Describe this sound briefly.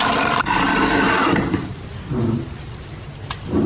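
Single-serve pod coffee maker brewing hot chocolate, its pump running as a thin stream pours into a ceramic mug.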